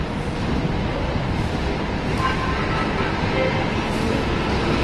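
ČKD class 730 'Ponorka' diesel locomotive running as it approaches along the track, a steady low rumble of engine and wheels that grows slightly louder.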